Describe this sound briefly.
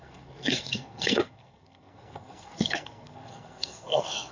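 Electric fat-tire bike jolting over small ditches in grass, making a series of sharp knocks and rattles.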